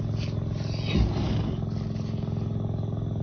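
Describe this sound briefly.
A steady low hum runs throughout.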